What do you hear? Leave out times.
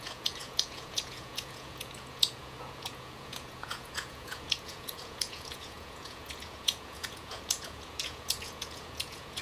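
Close-miked chewing of young green tamarind pods.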